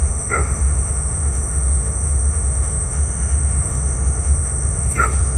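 A dog gives two short single barks, almost five seconds apart, over a steady, high-pitched chorus of crickets and other insects.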